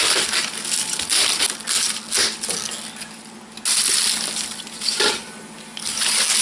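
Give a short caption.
Cabbage leaves being torn and snapped apart by hand: crisp tearing and crackling in irregular bursts, with quieter stretches between. A faint steady hum runs underneath.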